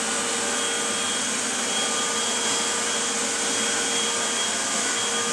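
Eureka SuctionSeal Pet upright vacuum cleaner running steadily while being pushed over carpet: a steady rush of air with a constant high whine. It is still set to tool mode, so the floor brushroll is not switched on.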